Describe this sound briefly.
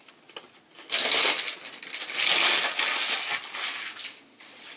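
A deck of sleeved Yu-Gi-Oh cards being shuffled by hand.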